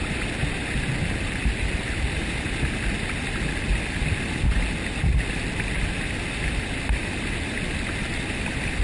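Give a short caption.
Steady faint rush of a small woodland waterfall and creek.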